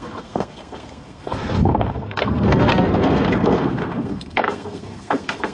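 Scattered sharp knocks and clatter. A loud rumble of handling noise on the microphone comes in about one and a half seconds in and lasts about three seconds.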